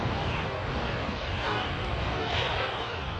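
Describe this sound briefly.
Boeing 777-200F freighter's twin GE90 turbofans at takeoff power during the takeoff roll.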